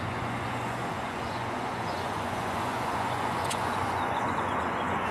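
Union Pacific diesel freight locomotives approaching with an intermodal stack train: a steady rumble that grows slowly louder, with one brief click about three seconds in.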